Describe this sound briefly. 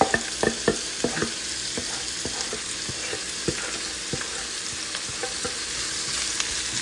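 Chopped onions and peppers sizzling in a frying pan while being stirred.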